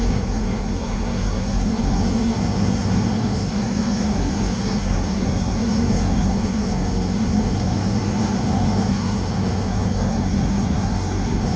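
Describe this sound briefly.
TGB Blade 550 4x4 ATV's single-cylinder four-stroke engine running under way at a steady cruise.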